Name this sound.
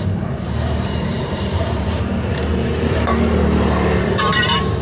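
spray can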